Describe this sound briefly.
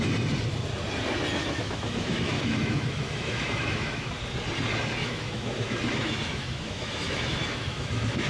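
SBB IC 2000 double-deck passenger train passing close by: a rush of wheels on rail that grows as it nears.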